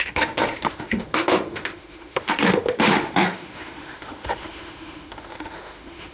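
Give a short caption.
Clear plastic pop bottle and wooden spoons being handled.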